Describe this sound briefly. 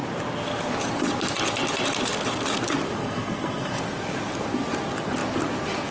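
Gloved hands handling a greasy CV joint and its rubber boot.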